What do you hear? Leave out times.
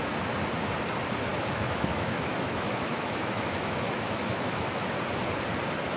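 Heavy rain and muddy floodwater rushing down a street: a steady, dense wash of water noise.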